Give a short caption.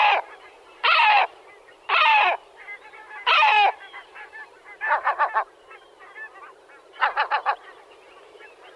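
Gull calls.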